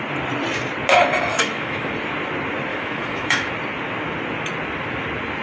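A metal slotted spatula knocking against a metal cooking pot and a plate while rice is dished out: a few sharp clinks, the loudest a little under a second in, over a steady low hiss.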